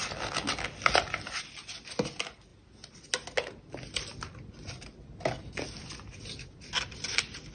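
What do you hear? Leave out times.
Paper rustling and crinkling in irregular crackles as a sheet is rolled tightly into a tube by hand.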